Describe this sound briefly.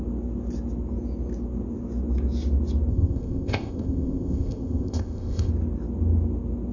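Trading cards being handled as a pack is opened and the stack slid out: faint scattered clicks and rustles of card stock over a low steady hum.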